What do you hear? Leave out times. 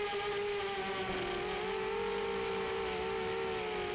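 Strider Flex 250 FPV quadcopter's brushless motors and propellers whining, heard from the quad itself.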